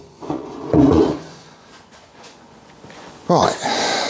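Workshop handling noises as parts are set aside on the bench: a click at the start and light knocking like a drawer or cupboard being shut. About a second in there is a short wordless vocal sound, and another comes near the end.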